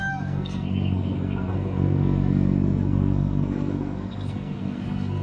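A motor engine running steadily with a low hum, swelling about one and a half seconds in and easing off again.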